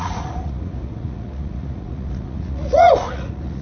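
A man's hard exhale of effort shortly after the start, then a loud short voiced grunt about three seconds in, rising then falling in pitch, as he strains through the last pulses of an exercise. A steady low rumble runs underneath.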